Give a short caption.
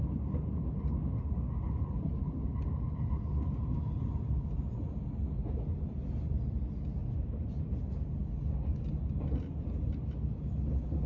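Steady running rumble of a TGV high-speed train in motion, heard from inside the passenger car.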